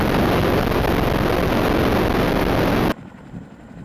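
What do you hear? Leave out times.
Military helicopters in flight: an Agusta-Bell 205's rotor blades beating fast and evenly.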